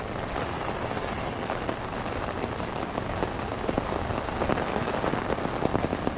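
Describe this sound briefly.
Steady rain falling, with a dense patter of drops striking hard surfaces.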